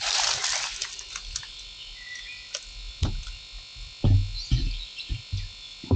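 Footsteps and rustling: a brushing rustle near the start, a single sharp crack about three seconds in, and several low thuds later, the loudest near the end.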